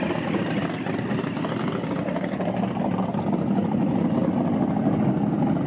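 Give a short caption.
Supercharged engine of a hot rod coupe idling.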